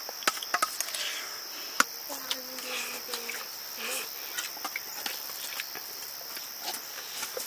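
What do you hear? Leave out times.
Insects, crickets or cicadas, droning steadily in two high bands.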